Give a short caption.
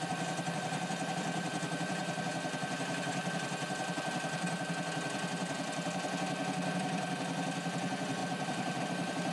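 Warco mini lathe running steadily at 600 RPM with a constant whine from its motor and gears.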